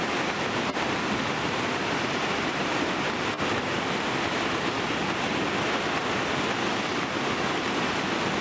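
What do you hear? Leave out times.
Muddy floodwater rushing across a street.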